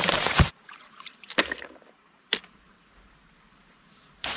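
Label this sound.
gravel pouring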